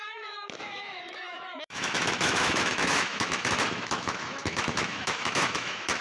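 Firecrackers going off in a rapid, crackling run of many sharp bangs, starting abruptly about one and a half seconds in. Before that, women's voices.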